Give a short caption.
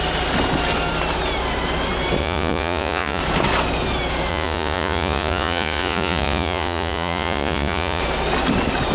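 Fishing boat's engine running steadily at idle, a constant low hum. A faint wavering whine sits over it, and a few short knocks and clicks come from tackle being handled.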